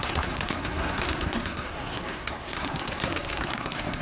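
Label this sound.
pigeon wings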